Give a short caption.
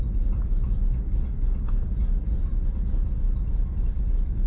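Heavy truck engine idling steadily.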